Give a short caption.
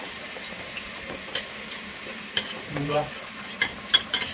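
Metal spatula and wooden spoon clicking and scraping against a frying pan and a ceramic plate as food is lifted out and pan juices are spooned over it, over a faint sizzle from the hot pan. A handful of sharp clicks.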